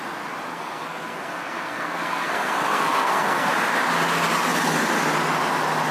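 A car approaching and driving past on the street, its tyre and engine noise swelling from about one and a half seconds in, with a steady low engine hum joining in the last couple of seconds.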